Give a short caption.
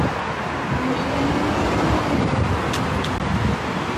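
Street traffic.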